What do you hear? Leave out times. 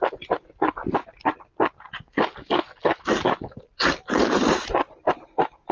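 Close-up eating sounds: a man biting, slurping and chewing spicy enoki mushrooms, wet mouth-smacking in quick succession.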